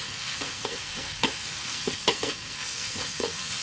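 Bitter melon, shredded fish and chillies sizzling steadily in a hot metal wok, stirred with a metal spatula that scrapes and clicks against the pan many times.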